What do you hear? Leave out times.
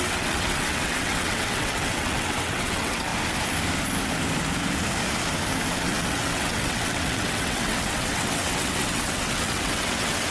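Road traffic on a wet road: tyres hiss on the wet surface as cars pass.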